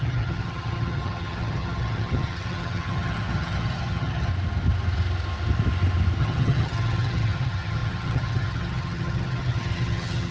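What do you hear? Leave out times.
Diesel freight locomotive running with a steady low drone as the train approaches slowly.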